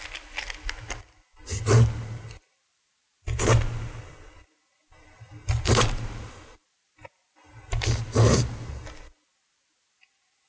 Writing Checkmarks with Different Tools
This is a variety of written checkmarks using a few different tools - a pen, pencil, marker, and stylus. Recorded with a Blue Yeti USB mic.
If you find the sound useful for your project, I would love to see what you made! Thanks!
writing, pen, draw, marker, pencil, checklist, stylus, write, drawing, paper, checkbox, swipe, check